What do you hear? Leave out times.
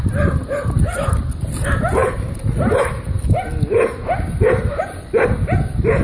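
Dog play vocalizing during a tug-of-war over a ball on a rope.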